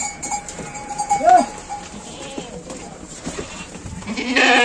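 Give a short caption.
Goats bleating at intervals.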